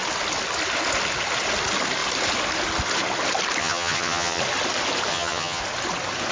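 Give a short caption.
Sea waves washing on the shore.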